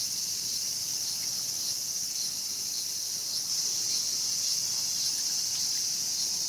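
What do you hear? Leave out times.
Cicadas buzzing in a steady chorus: a continuous high-pitched drone with a fine, fast pulse, easing off slightly in loudness over time.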